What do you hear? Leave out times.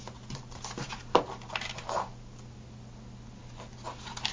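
A small paper booklet being handled and leafed through on a tabletop: scattered light page rustles and taps.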